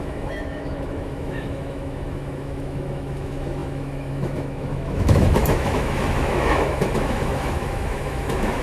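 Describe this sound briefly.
Interior running sound of a Tobu 10030 series field-chopper electric train, recorded aboard a motor car: a steady hum at constant speed with wheels clicking over rail joints.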